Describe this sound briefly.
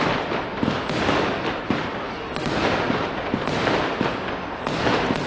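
Fireworks going off.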